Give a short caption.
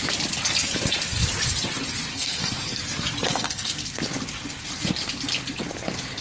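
Footsteps crunching on coarse gravel, with irregular sharp clicks over a steady rushing hiss.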